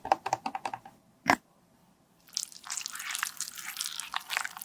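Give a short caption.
Close-miked handling of cosmetic containers: a single sharp click.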